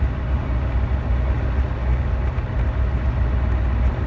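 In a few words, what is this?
motorcycle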